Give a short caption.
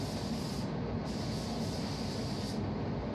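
Paint spray booth's air handling running as a loud, steady rush.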